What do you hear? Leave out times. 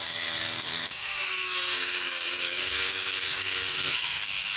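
Handheld rotary tool with a thin cutting disc cutting perforated sheet steel.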